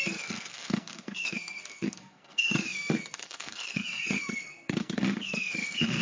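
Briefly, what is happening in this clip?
A fireworks display going off close by.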